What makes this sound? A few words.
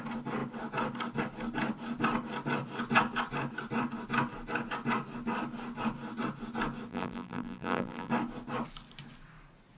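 scratch stick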